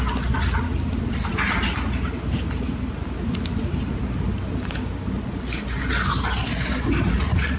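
Masking tape and a fluted paper strip being handled: scattered small crackles and clicks of paper and tape, with a longer tearing rasp as tape is pulled off the roll about six seconds in.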